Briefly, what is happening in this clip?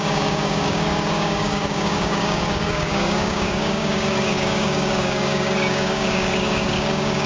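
Multirotor drone's electric motors and propellers humming steadily from on board, the pitch drifting slightly as the throttle changes.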